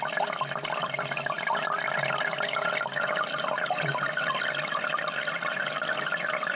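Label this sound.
aquarium water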